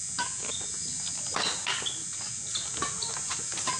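Badminton rackets striking a shuttlecock during a fast doubles rally: a string of sharp, irregular hits, the loudest about one and a half seconds in.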